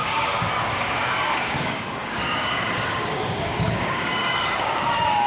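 Volleyball rally on an indoor sport court: sharp hits of the ball against hands and arms over the steady din of a large hall full of other matches. A long steady tone sounds near the end.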